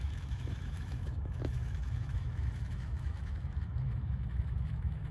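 Steady low rumble of wind buffeting the microphone.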